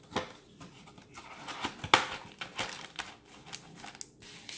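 Crinkly plastic wrappers of sealed sticker packs rustling and crackling as they are handled in their box, in irregular bursts, with the sharpest crackle about two seconds in.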